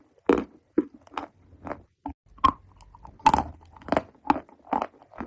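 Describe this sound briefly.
Close-miked eating: a person chewing and biting.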